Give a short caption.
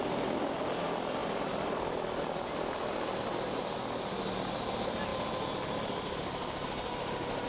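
Helicopter running on the ground close by, a steady rotor and engine noise with a high turbine whine.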